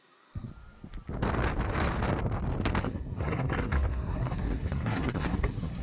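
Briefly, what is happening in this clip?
Wind buffeting the microphone of a camera at a moving car's side window, with the rumble of the car on a rough dirt road.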